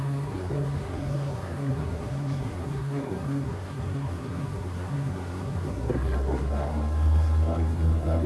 Cloche de l'église de Fruges (Pas-de-Calais)
Le tintement.
France métropolitaine, France, 11 March 2019